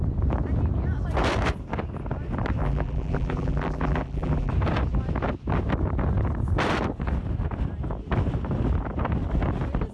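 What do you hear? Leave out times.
Strong wind buffeting a phone microphone: a deep, uneven rumble with repeated sharper gusts, strong enough to push a walking person along.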